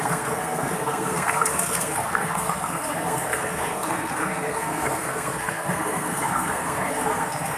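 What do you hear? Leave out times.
Mountain stream flowing over small rock cascades and ledges: a steady, unbroken rush of running water.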